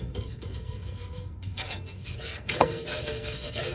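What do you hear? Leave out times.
A long-handled scrub brush scrubbing back and forth over the rusty steel shell of a 30-year-old OEM muffler on a 1991 Honda CRX DX, in rough, rasping strokes.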